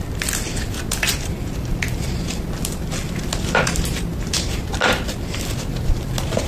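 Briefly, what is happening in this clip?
Clear glitter slime being stretched, folded and pressed by hand against a tabletop, giving irregular small sticky pops and crackles.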